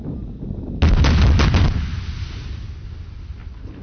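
Special-effects napalm fireball going off: a sudden blast about a second in, with a quick cluster of sharp cracks over the next second, then a low rumble that fades away.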